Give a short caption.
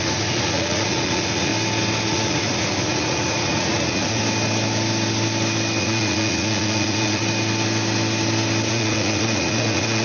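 Yuan Lung YL-15302-R+B CNC router running as it machines wood panels: a steady spindle whine over a constant low machine hum, with no breaks.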